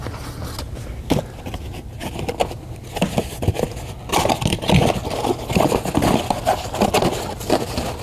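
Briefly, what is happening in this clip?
Packaging being handled.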